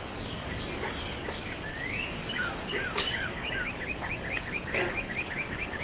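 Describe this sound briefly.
Songbirds calling in the early morning.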